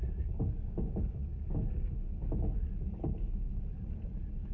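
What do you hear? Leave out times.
A moving passenger train heard from inside the carriage: a steady low rumble.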